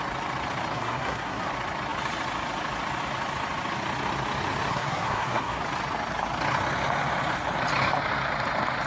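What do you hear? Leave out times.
Iveco Stralis truck's Cursor 13 straight-six diesel running steadily.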